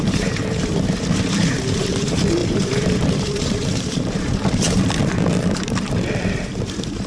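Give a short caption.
Lectric Xpeak fat-tyre e-bike ridden along a muddy trail: a steady rumble from its 26x4 tyres and wind on the microphone, with scattered sharp knocks from bumps.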